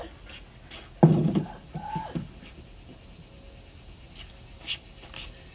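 A dog's brief vocal sounds: a short one at the start and a louder one about a second in, then a quiet stretch with a few faint clicks.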